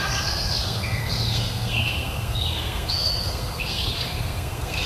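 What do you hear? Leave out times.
Woodland songbirds chirping throughout.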